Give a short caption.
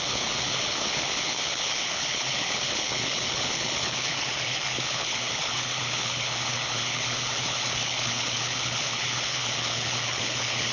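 Tiny blowtorch hissing steadily with its flame on a block of blue cheese.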